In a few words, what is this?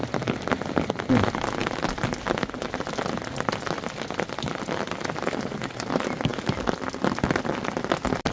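rain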